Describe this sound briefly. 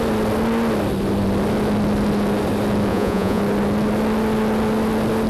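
Wot4 Foam-E electric model plane's motor and two-blade propeller running under power through takeoff and climb, a loud steady drone picked up close by the camera on the wing, with rushing air noise.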